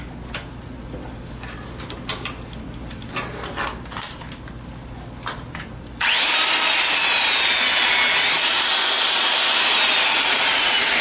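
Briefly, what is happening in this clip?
Light clicks and knocks of handling first.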